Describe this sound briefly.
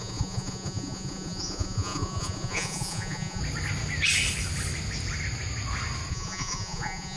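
Steady high-pitched insect drone with scattered short bird chirps.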